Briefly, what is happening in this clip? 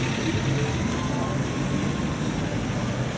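Tatra T3 tram pulling away from a stop and running off down the line amid street traffic noise.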